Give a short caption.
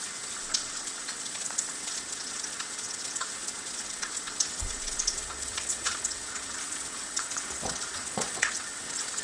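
Bacon rashers, black pudding and a slice of eggy bread sizzling in hot fat in a carbon steel frying pan.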